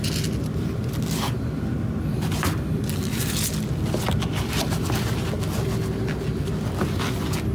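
Rustling and scraping of handling noise, with one sharp click about two and a half seconds in, over a steady low hum.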